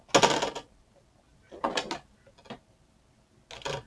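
Mostly quiet, with a few short scratching and rustling sounds of a clear grid ruler and pencil being handled on patterned paper while a measurement is marked. The loudest comes about a third of a second in.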